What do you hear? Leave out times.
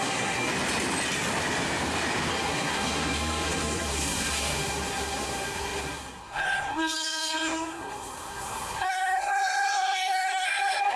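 Humsafar Express LHB coaches running through at speed, a steady rushing noise of wheels on rail.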